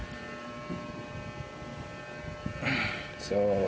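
A steady electrical hum with several thin high tones in a small room during a pause in speech; a man says "So" near the end.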